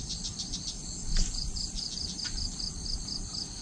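Insect chirping steadily in a fast, even rhythm of high chirps, about five a second.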